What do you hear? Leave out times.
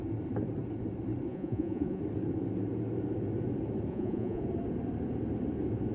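Steady road and engine noise inside a moving pickup truck's cabin.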